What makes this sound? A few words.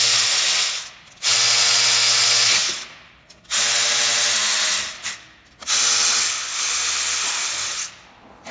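electric ratchet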